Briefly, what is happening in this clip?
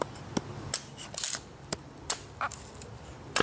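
Hand axe splitting a thin wooden board into kindling sticks.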